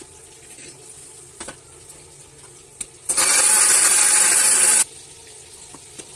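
Electric mixer grinder with a steel jar running in one short burst of about two seconds, blending tamarind with water into a purée; it starts and stops abruptly. A few light knocks of the jar and utensils come before and after.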